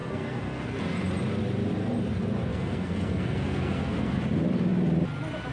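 A motor vehicle engine running close by in street traffic, a steady low hum that grows louder and then drops off suddenly about five seconds in.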